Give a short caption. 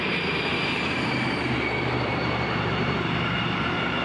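DB class 218 diesel-hydraulic locomotive approaching and passing with its engine running hard.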